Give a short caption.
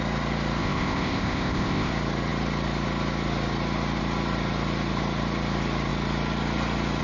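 Champion 100520 8750-watt open-frame inverter generator's gasoline engine running steadily just after its electric start.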